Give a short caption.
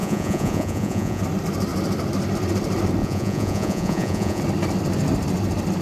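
Small engine of a motorized railcart running at a steady drone as the cart travels along the rails.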